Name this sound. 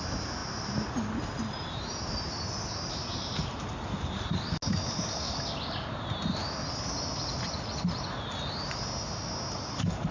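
insect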